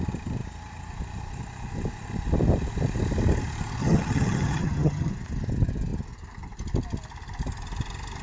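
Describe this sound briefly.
Diesel tractor engine running steadily as the tractor pulls a rotary tiller through a flooded paddy field, churning the mud.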